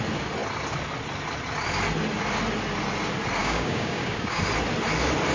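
Diesel engine of a Shacman tanker truck running, getting a little louder in the second half.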